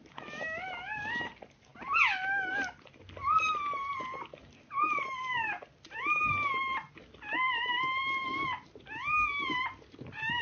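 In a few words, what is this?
puppy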